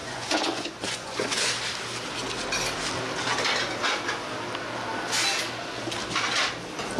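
Kitchen clatter of dishes and utensils: scattered clinks and knocks and a few short noisy swishes over a steady low hum.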